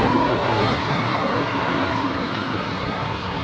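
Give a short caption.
Road traffic: tour buses and cars passing close by, steady engine hum and tyre noise swelling as each vehicle goes past.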